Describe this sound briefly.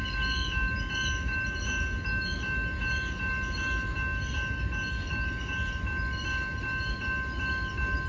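Freight cars (covered hoppers and tank cars) rolling through a grade crossing: a steady low rumble of steel wheels on the rails.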